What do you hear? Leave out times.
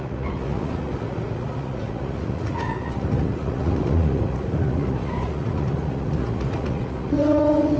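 Running noise heard inside a KiHa 28 diesel railcar: a steady low rumble from its DMH17 diesel engine and the wheels on the rails.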